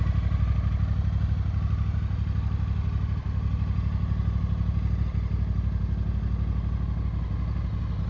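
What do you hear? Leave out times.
Honda NT1100's 1,084 cc parallel-twin engine idling steadily, with an even, low pulsing beat.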